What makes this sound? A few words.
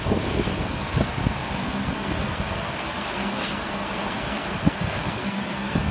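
train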